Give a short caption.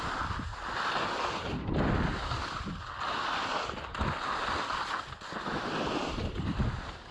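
Skis sliding fast down snow.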